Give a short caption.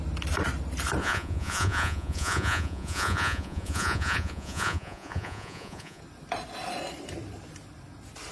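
Chef's knife chopping long green peppers on a wooden cutting board.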